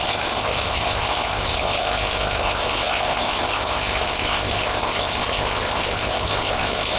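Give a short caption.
Backyard water fountain running, water trickling and splashing steadily.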